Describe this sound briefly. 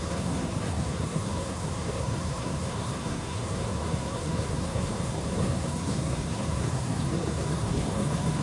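Coffee bean briquette machine, a two-head extruder fed by a screw conveyor, running under load and pressing out 30 mm briquette rods. A steady, heavy mechanical drone with a faint steady whine above it.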